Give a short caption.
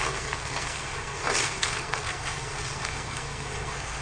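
Omega VRT330 low-speed vertical juicer running: a steady low motor hum, with a few faint crackles as produce is crushed by the auger.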